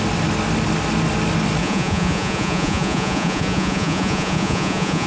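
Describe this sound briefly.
Steady machine hum of a fan: an even whirring noise over a low drone with a few fixed higher tones, unchanging throughout.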